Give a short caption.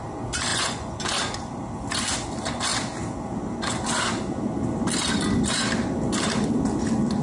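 Pruning saw cutting small twigs and branches in a tree: irregular sharp snaps and clicks over a softer rasping.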